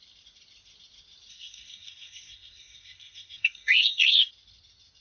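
Red-whiskered bulbul giving one short, loud call about three and a half seconds in: two quick phrases of sliding whistled notes, over a faint steady high buzz.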